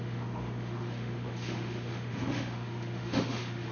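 Reef aquarium water circulating, a steady trickle and splash of moving water over a constant low hum.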